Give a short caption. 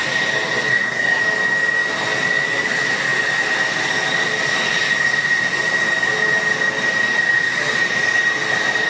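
Engines of taxiing F-16 fighter jets: a steady high turbine whine over a rushing jet noise.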